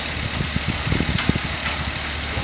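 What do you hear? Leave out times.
Work vehicle's engine idling with a steady low hum, while a few sharp knocks and clanks come from the bracket fitting at the top of the pole.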